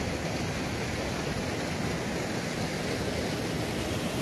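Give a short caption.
Mountain stream rushing and splashing steadily between granite boulders.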